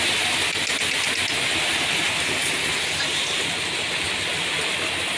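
Steady hiss, with a quick run of about seven sharp ticks about half a second in.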